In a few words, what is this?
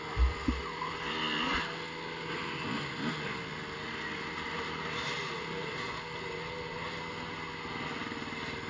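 motorcycle engine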